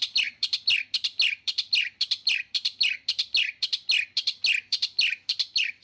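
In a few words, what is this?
shrike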